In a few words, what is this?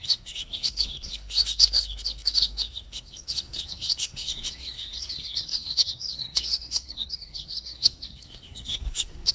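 songbirds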